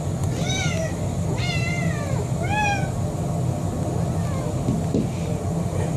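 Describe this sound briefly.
Several house cats meowing while begging for their dinner.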